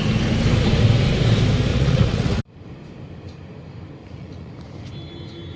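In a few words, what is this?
traffic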